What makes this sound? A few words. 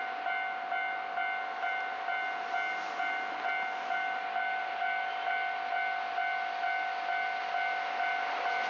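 level crossing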